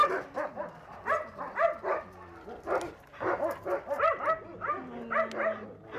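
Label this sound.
dog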